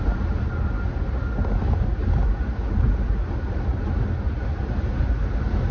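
Steady low rumble of road and engine noise heard from inside the cabin of a moving vehicle.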